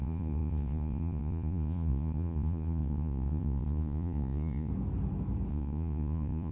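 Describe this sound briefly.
Interior running noise of a JR Yamanote Line commuter train.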